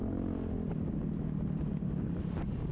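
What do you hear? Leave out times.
Dirt bike engine running on a trail ride, its pitch rising and falling as the throttle opens and closes.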